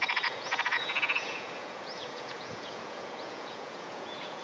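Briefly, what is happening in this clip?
Frogs croaking in short bursts off and on over a quiet pond background.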